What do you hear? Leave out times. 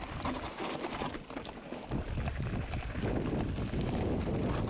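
Wind buffeting the microphone of a mountain bike's handlebar camera during a fast descent, over tyres crunching on loose stones and the bike rattling, with scattered sharp knocks.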